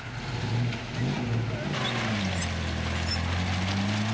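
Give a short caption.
Engine of a military off-road vehicle working its way over a rough dirt course, getting louder as it comes closer.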